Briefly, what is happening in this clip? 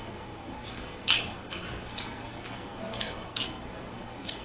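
A person eating close to the microphone: wet chewing with frequent sharp mouth clicks and lip smacks, a few louder ones standing out, over a steady low background hum.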